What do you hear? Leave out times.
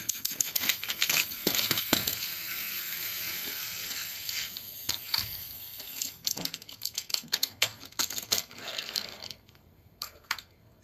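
Battery-powered toy train engines (Thomas and Mavis) running against each other on plastic track, their motors whirring and gears and wheels clattering in a dense rattle.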